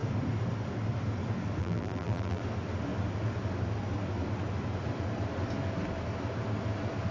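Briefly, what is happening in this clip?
Electric train running along the track, heard from inside the driver's cab.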